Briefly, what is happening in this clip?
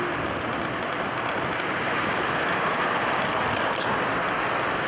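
Steady road and traffic noise with wind rush, heard from a moving bicycle; the noise swells several times as cars go by.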